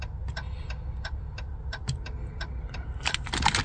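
Even tick-tock of the 2021 Ram's flashers sounding from the dash, about three ticks a second. Near the end, rustling and handling noise comes in over it.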